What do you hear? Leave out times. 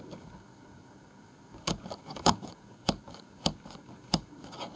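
The large Enter key of a Cherry G83-6105 (RS 6000 M) membrane keyboard being pressed over and over.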